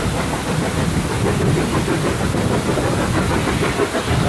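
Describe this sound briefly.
Steam train hauled by BR Standard Class 2MT 2-6-0 No. 78018 running away around a curve.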